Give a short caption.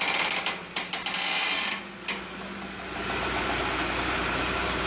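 Diesel engine of a Bell backhoe loader running steadily close by while its hydraulic arm holds and shifts a suspended stone load.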